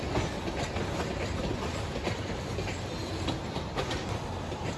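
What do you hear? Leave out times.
Freight train of tank cars rolling past: a steady rumble with wheels clicking over rail joints.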